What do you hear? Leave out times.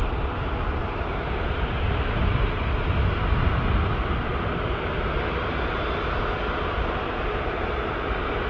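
Jet engines of an Airbus A380, four Rolls-Royce Trent 900 turbofans, running at taxi power: a steady deep rumble with a hiss on top.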